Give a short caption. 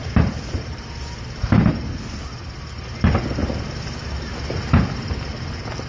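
Aerial fireworks shells bursting: a series of about six booms at irregular intervals.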